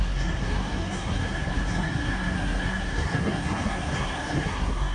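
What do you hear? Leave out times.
Grand Central Class 180 diesel multiple unit moving slowly past, its underfloor diesel engines running with a steady low rumble and a steady high whine.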